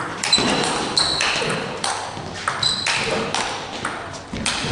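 Table tennis rally: a quick run of sharp hits, several a second, as the ball clicks off the rackets and pings on the table, some bounces leaving a short ringing tone.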